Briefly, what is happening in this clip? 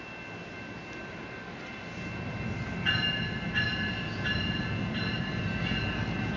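Exo commuter train of bilevel passenger coaches rolling past close by.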